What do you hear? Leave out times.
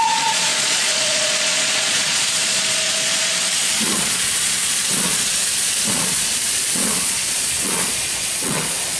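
Steam locomotive starting away.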